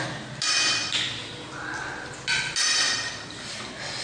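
Eating noises at a meal of rice and curd from steel plates: two short, sharp noisy sounds about two seconds apart.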